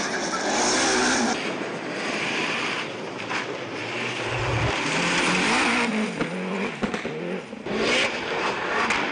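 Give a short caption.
Turbocharged Mitsubishi Lancer Evolution cars driven hard.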